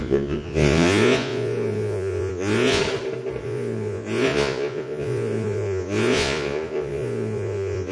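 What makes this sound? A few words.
car exhaust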